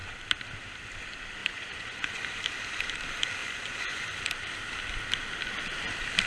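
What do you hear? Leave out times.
Whitewater rapids rushing around an inflatable raft, a steady hiss with many sharp ticks of spray hitting the camera.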